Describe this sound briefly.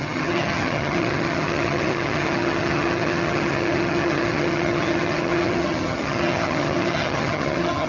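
Hino dump truck's diesel engine revving hard under load in two long surges, dropping back between them, as the stuck truck tries to pull free.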